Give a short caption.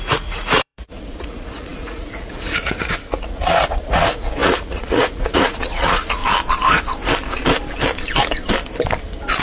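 Close-up crunching and chewing of ice coated in matcha powder: dense, irregular cracking bites.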